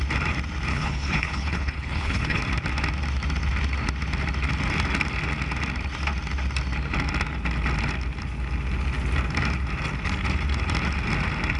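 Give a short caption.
The 600 cc motorcycle-derived engine of a Mini Cup race car, heard from on board, running steadily at low revs as the car rolls slowly.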